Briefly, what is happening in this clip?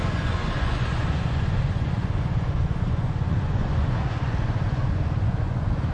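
Riding along a street: steady wind rumble on the microphone with engine and road noise from the moving vehicle.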